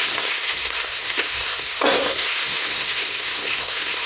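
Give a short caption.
Ginger, garlic and curry leaves frying in oil in a metal kadai, a soft sizzle under a slotted spatula.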